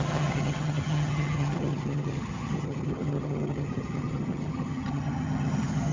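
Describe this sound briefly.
A fuel-injected 350 cubic-inch small-block Chevrolet V8 idles steadily.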